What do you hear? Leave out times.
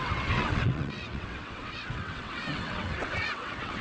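Magellanic penguin colony calling.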